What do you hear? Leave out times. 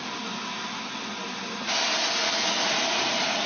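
Steam locomotive No. 73096, a BR Standard Class 5 4-6-0, hissing steam from its open cylinder drain cocks.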